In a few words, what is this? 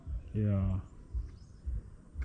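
footsteps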